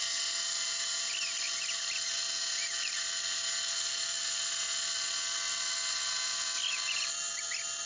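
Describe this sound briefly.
Nichols milling machine running, its spinning cutter taking a light facing pass across a steel table-nut half: a steady high whine with one clear tone and a hiss from the cut.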